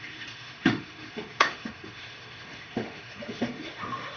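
Slotted metal spatula stirring salmon-head sinigang in a metal wok, the broth sloshing, with two sharp clinks of the spatula on the wok about a second and one and a half seconds in and softer knocks after.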